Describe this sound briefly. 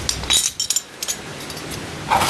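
Irregular small clicks and taps of plastic inserts, a steel bolt and a nut being handled and fitted together by hand into a car door check.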